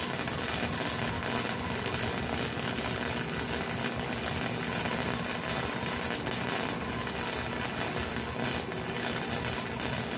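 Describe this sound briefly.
Wire-feed welding arc crackling and sizzling steadily as a bead is laid on steel.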